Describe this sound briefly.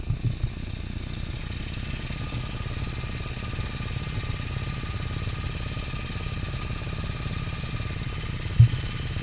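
ATV engines running steadily at low speed with no revving, with a faint steady whine over the rumble.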